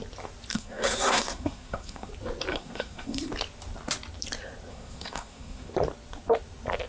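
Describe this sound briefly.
Chewing and mouth sounds of someone eating a large custard-cream-filled doughnut: many small wet clicks and smacks, with a few longer, louder stretches of eating noise scattered through.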